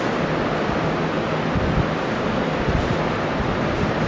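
Steady, even hiss of classroom room noise with a faint low hum underneath.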